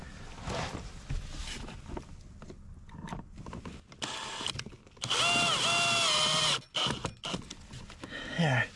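A power drill runs in one steady whining burst of about a second and a half, about five seconds in. Scattered knocks and handling clicks come before and after it.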